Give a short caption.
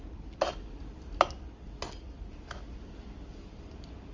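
Metal spoon stirring a liquid mixture of condensed milk and melting butter in a steel pot, scraping along the bottom and sides, with a few light clinks of spoon on metal.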